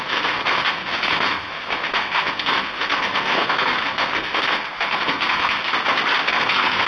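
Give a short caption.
Large hailstones pelting down hard in a very loud, dense, unbroken clatter, striking the porch roof overhead and the ground.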